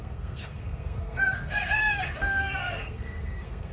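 A rooster crowing once: a call of several drawn-out notes, starting about one and a half seconds in and lasting under two seconds.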